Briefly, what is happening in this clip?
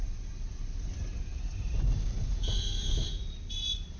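Low rumble of a Hyundai hatchback driving slowly over a rough street, heard from inside the cabin.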